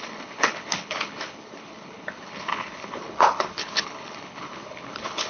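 Light knocks and metal clinks of a pair of hair-thinning scissors being picked up and handled, with one sharp click about three and a half seconds in.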